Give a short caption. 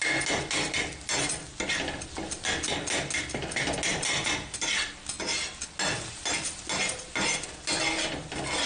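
Metal spatula tapping and scraping on a large iron tawa, mashing and turning chickpeas and tomatoes as they cook.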